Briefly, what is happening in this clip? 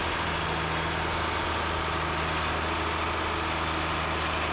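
John Deere 4040's six-cylinder diesel engine idling steadily, a low even hum with a slow regular pulse in it.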